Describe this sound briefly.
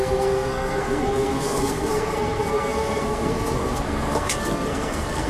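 Electric commuter train heard from inside the car, on a JR Yokohama Line E233-series set.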